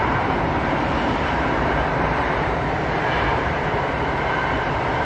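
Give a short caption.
An electric locomotive hauling a passenger train past.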